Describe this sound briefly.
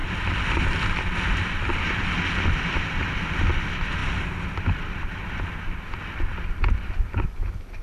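Wind rushing over the action camera's microphone as a mountain bike rolls down a dirt trail, with tyre rumble and rattling knocks from the bumps.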